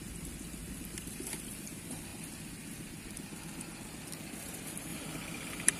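Steady low rumble of wind buffeting the microphone, with a few faint crackles of dry twigs and two sharp clicks about five and a half seconds in.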